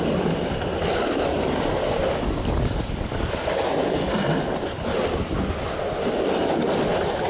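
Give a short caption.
Wind buffeting the microphone over steady outdoor noise by the sea, with faint voices in the background.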